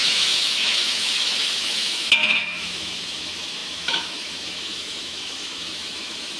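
Spice paste of garlic, onion and ground spices sizzling steadily as it fries in hot oil in a kadhai. A metal spoon strikes the pan with a ringing clink about two seconds in, and knocks it more lightly a couple of seconds later.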